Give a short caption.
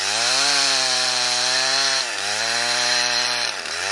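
Husqvarna two-stroke chainsaw ripping a pine log lengthwise into boards, running loud and steady throughout.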